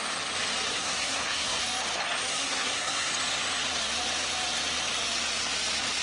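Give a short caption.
Caterpillar hydraulic excavator's diesel engine running steadily throughout, a continuous unbroken drone.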